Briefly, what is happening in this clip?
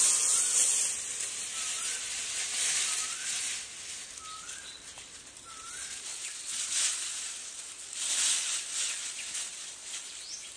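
Dry grass thatch rustling in bursts as it is handled and pressed into place.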